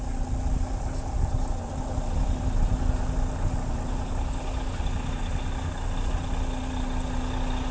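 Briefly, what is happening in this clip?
Diesel engine of a semi truck towing a stacking conveyor, running steadily as it approaches.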